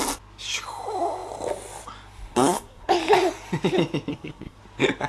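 A few short breathy bursts, then laughing in quick pulses.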